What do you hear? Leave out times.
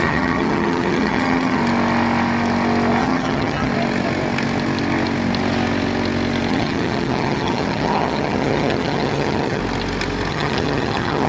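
Concrete vibrating beam screed (plate vibrator) running steadily as it is drawn over wet concrete: a constant motor drone with buzzing vibration.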